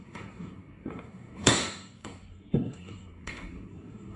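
A screwdriver clicking, scraping and knocking against the plastic housing of a Tefal steam iron while working at a screw at its rear: a handful of separate sharp clicks, the loudest a short scrape a little under two seconds in and a sharp knock about a second later.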